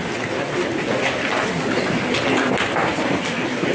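Indistinct low voices in the room with a few sharp knocks and shuffles as people move about.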